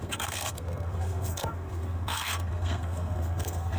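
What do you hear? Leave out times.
Steel trowel clinking and scraping on bricks and wet mortar in short, irregular strokes as bricks are laid and the joints trimmed, over a low steady hum.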